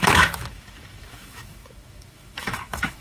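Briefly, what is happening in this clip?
Thin metal photo frames and loose papers clattering and rustling as they are handled over a lying cat.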